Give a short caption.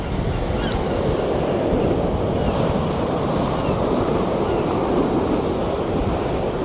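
Sea surf breaking and washing over rocks, with wind buffeting the microphone.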